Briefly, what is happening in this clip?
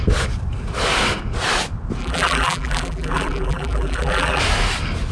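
Hands rubbing and smoothing carpet down onto a ply panel: a series of uneven scratchy brushing strokes.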